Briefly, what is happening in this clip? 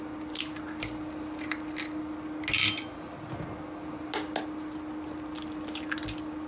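Kitchen clatter of bowls and utensils while sugar and eggs go into a mixing bowl.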